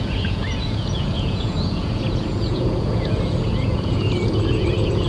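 Wild birds chirping and singing, many short overlapping calls, over a steady low outdoor rumble.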